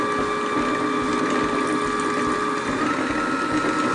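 Singer Confidence sewing machine's motor running at speed to wind a bobbin, a steady whine with the bobbin winder spinning. Its pitch shifts slightly about three seconds in, and the sound stops right at the end as the winding finishes.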